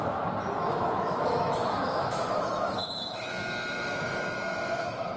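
Basketball game noise in a large indoor gym: the ball, players and voices mixed in the hall's echo. About two and a half seconds in, a steady high tone starts and holds for about two seconds.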